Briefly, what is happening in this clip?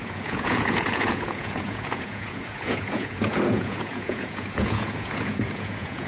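Clear plastic fish-transport bag rustling and crinkling in irregular bursts as it is handled and the cable ties at its neck are cut with scissors.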